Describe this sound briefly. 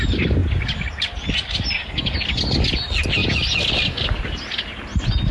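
Many small birds chirping and twittering all through, over a low rumble.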